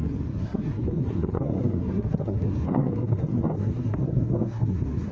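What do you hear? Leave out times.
Wind buffeting the phone's microphone over the steady rush of a fast, turbulent river.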